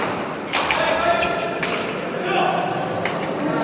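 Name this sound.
pelota ball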